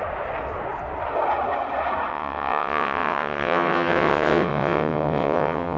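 Saab JAS 39 Gripen fighter jet's Volvo RM12 turbofan, a loud rushing roar overhead during a display pass, swelling to its loudest a little past the middle and then easing off.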